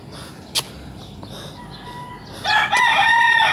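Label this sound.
rooster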